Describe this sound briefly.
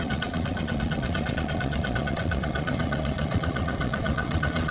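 Single-cylinder diesel engines of Kubota two-wheel walking tractors running steadily with a fast, even chugging while pulling trailers loaded with rice sacks.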